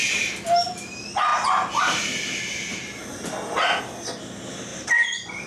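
A dog barking several short times in separate bursts.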